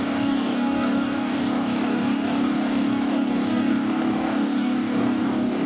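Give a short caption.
Engines of two mud-bog trucks running hard at high revs, the pitch dipping and climbing again several times as the drivers work the throttle with their big lugged tires spinning in deep mud.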